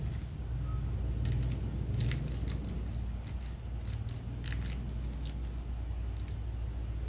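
Hands scooping raw ground-beef mixture from a stainless steel bowl and packing it into a foil-lined loaf pan: wet squishing with quick sharp clicks and crackles, thickest in the middle seconds.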